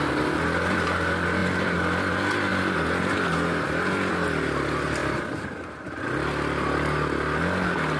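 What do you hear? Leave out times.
Hero Xpulse 200 4V's single-cylinder engine revving hard, its note rising and falling with the throttle as the bike pulls out of deep mud ruts and gets under way.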